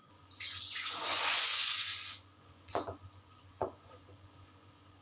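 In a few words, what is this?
tap water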